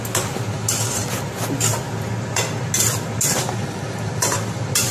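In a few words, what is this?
spatula in wok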